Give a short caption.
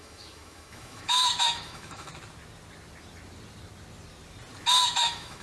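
Pheasant calling.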